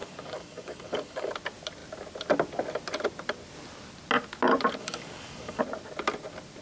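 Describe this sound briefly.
Irregular light clicks, taps and scrapes of a large screwdriver turning out the upper knife retaining screw of a Pfaff Hobbylock serger.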